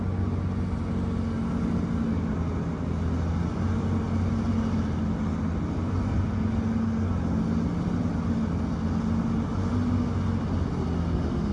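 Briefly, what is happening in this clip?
Terex RH170 mining front shovel running under load as it digs into the rock face, its engines giving a steady low drone.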